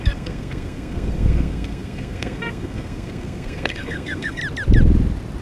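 Small songbirds calling at a seed pile. There are a few short falling chirps at the start, then a quick run of about eight short falling notes about three and a half seconds in. A low thump about four and a half seconds in is the loudest sound.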